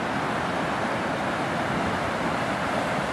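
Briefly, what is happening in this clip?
Tahquamenon Falls pouring over its brink: a steady, even rush of falling water.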